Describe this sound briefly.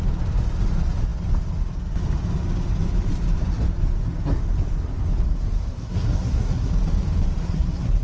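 Steady low rumble of a moving vehicle, road and wind noise heard from on board.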